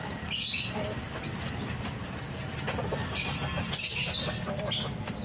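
A few brief feather rustles and wing flutters from a racing pigeon held in the hand with one wing spread open.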